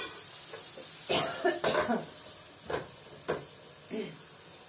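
A woman coughing, about six short coughs in quick fits from a tickle in her throat.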